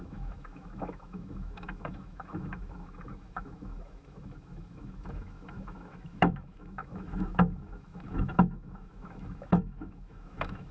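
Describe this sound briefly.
Water sloshing against the plastic hull of a sit-on-top fishing kayak on choppy sea, over a low rumble and with many sharp knocks.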